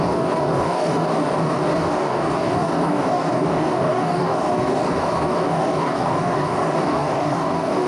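Steam blowing off from a Southern Railway Q class 0-6-0 steam locomotive standing still: a loud, steady hiss of escaping steam that holds even throughout.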